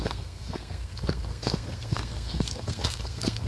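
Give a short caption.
Footsteps walking along a dirt trail covered in dry leaves, the leaves crunching and crackling underfoot at walking pace, over a steady low rumble.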